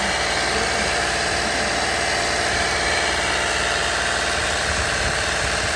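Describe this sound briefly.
Toyota 2GR-FE 3.5-litre V6 engine running steadily during coolant bleeding, with air being purged from the cooling system through the bleeder hose.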